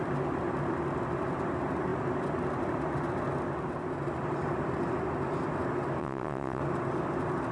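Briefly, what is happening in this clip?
Boeing 737 MAX 8 cabin noise in flight: a steady, unchanging roar of airflow and CFM LEAP-1B turbofan engines heard through the fuselage.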